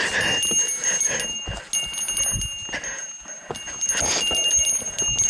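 A small bell ringing over and over as a mountain bike rides along rough trail, mixed with frequent sharp clicks and knocks from the bike.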